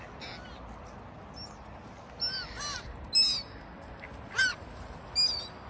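Birds calling: a run of short, arching cries from about two seconds in, the loudest near the end, over a steady low rumble.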